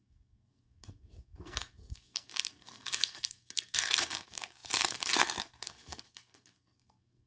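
Plastic wrapper of a Panini Mosaic football card pack being torn open and crinkled by hand. The crinkling starts about a second in, is loudest in the middle, and dies away about six seconds in.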